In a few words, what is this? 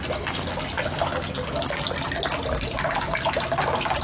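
water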